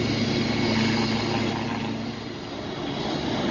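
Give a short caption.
Military helicopter turbines and rotors running: a steady whine and rotor noise from a helicopter in flight.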